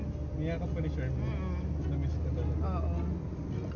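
Steady low rumble of a car's interior while driving, with soft, indistinct talking over it; the rumble eases slightly past three seconds in.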